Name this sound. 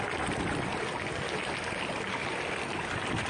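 sea water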